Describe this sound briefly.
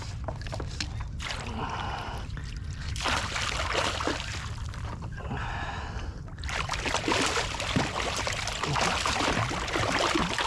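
Hooked bluefish thrashing at the surface beside a kayak while being landed with a net.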